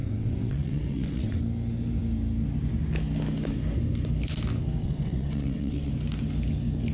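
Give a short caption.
Cat eating dry kibble from a plastic jar: quiet crunching with a few sharp clinks.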